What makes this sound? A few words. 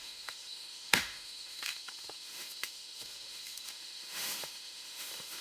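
rustling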